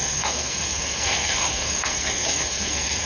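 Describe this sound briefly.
Steady high-pitched drone of insects, with faint scattered clicks and taps from a trotline being pulled in hand over hand.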